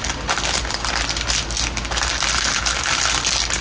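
Clear plastic packaging crinkling as small bags of diamond-painting drills and the plastic sleeve of the canvas are handled, an irregular run of small crackles.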